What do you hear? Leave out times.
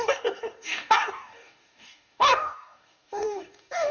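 A baby laughing in short, loud, high-pitched squeals, about seven of them, each rising and falling in pitch.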